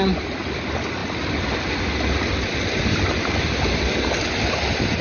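Shallow river water sloshing and splashing as a person wades through it, dragging a cast net heavy with fish.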